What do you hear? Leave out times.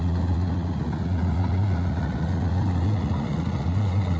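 Kubota DC-70 Plus rice combine harvester's diesel engine running steadily as the machine moves through the field harvesting rice, a continuous low mechanical drone.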